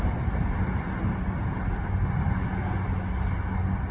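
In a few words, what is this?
freight train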